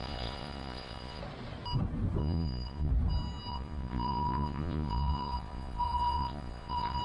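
A van's reversing alarm beeping evenly, about one short high beep a second, starting about one and a half seconds in as the van backs a boat trailer, over low engine and wind rumble.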